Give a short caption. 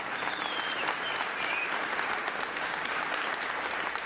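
Audience applauding steadily with dense clapping, and a few brief high whoops or whistles from the crowd over it.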